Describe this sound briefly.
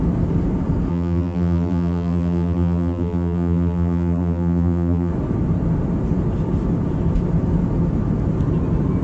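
Cabin noise of an Airbus A320-family jet airliner in cruise, heard from inside the cabin: a steady rush of airflow and engine noise over a constant low hum.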